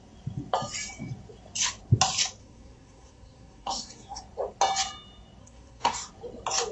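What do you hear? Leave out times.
Wooden spatula stirring and scraping chopped spring onions around a metal kadhai: about a dozen short scrapes and knocks at irregular intervals, often two or three close together.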